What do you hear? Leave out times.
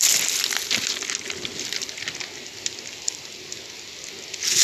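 Footsteps rustling and crackling through dry leaves and brush, with sharp snaps.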